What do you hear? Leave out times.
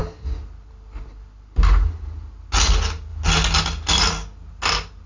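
Loose plastic LEGO bricks clattering and rustling as a hand rummages through a pile of pieces on a table.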